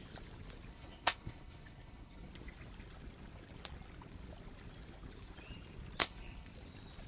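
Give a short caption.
Large wood bonfire burning with a steady low rush and occasional loud sharp pops, five in all.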